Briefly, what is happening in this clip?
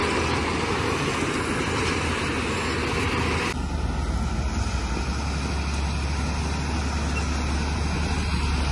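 Bulldozer's diesel engine running steadily with a deep, constant drone.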